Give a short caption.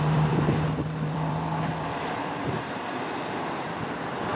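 Fire engine responding through traffic.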